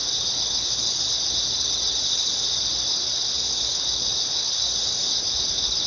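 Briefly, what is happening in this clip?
Crickets chirring in a dense, unbroken chorus, a steady high shimmer with a faint even pulse. A few faint low thumps come and go underneath.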